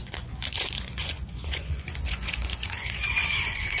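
Light rustling with a scatter of small clicks and knocks, things being handled on a work surface, over a steady low hum.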